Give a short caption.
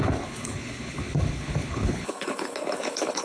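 Kitchen knife cutting open the lid of a tin can: a few heavy knocks as the point is driven in.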